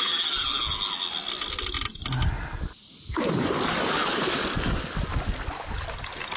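Water splashing and churning at the surface beside the boat as a hooked alligator gar thrashes on the line. A steady high whine runs through the first half, and the sound drops out briefly before a louder burst of splashing about three seconds in.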